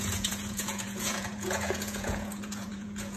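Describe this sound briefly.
Hands mixing chopped vegetables with oil and spices in bowls.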